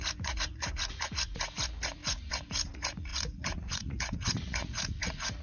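Hand oil pump worked in quick, even strokes, about three to four a second, each stroke a ratcheting click, pushing new gear oil through a hose into a differential's fill hole.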